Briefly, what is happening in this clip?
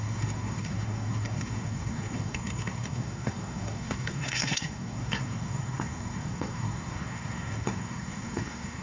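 Scattered sharp clicks and knocks from a caulking gun being worked and metal post caps handled and set onto wooden posts, over a steady low hum.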